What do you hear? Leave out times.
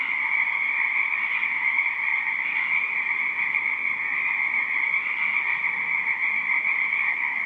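Frog chorus coming in through an open window: many frogs calling at once in a dense, steady wall of sound without a break.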